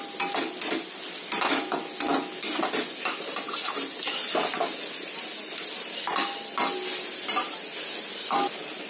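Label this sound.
stirring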